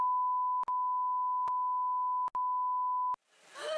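Censor bleep: a steady, high, pure beep tone laid over the soundtrack. It breaks off briefly twice and stops shortly before the end, when a voice comes back in.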